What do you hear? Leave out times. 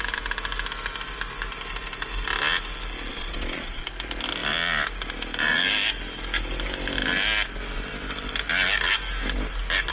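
Dirt bike engine revving up and dropping back over and over as it is ridden hard along a trail, with a steady low rumble under it.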